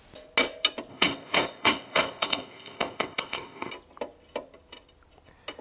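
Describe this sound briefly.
Flat steel bar used as a makeshift C-spanner, knocked against the threaded spring preload collars on a Suzuki DR650's rear shock to slacken them. Sharp metal-on-metal clanks, each with a short ring.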